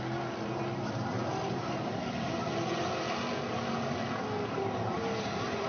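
Non-wing sprint car engines running on a dirt oval, a steady engine drone whose pitch wavers slightly.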